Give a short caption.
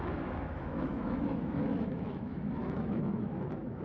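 F-16's General Electric F110-GE-129 turbofan running in afterburner on its takeoff and pull-up.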